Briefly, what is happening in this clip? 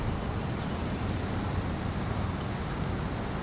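Steady outdoor rush of wind over river water, with a low rumble of wind buffeting the microphone.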